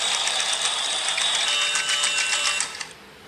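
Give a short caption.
Toy train running: a small motor's steady whine with rapid fine clicking from its mechanism.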